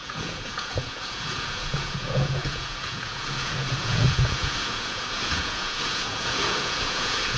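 Sea water surging and washing over the rocks of a sea cave: a steady rushing hiss with low thumps, the heaviest a little past the middle.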